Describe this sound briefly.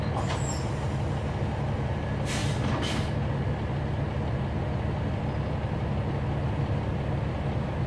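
Inside a 2011 NABI 416.15 transit bus with a Cummins ISL9 diesel engine and a ZF EcoLife six-speed automatic transmission.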